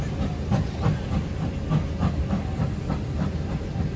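Freight wagons of a steel train rolling past, their wheels clacking over rail joints about three times a second over a steady rumble and hiss.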